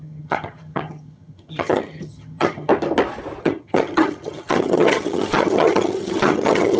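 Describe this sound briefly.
Hockey stick blade rapidly tapping and dragging a puck across concrete during stickhandling: a fast run of sharp clacks over a steady scrape. It starts with a few scattered taps.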